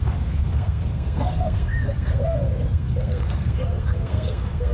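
A dove cooing in a run of short, repeated coos, with one brief higher chirp about two seconds in, over a steady low rumble.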